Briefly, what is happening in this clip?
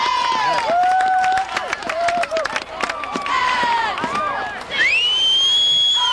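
Spectators at a high school football game shouting and calling out, several voices at once with drawn-out yells.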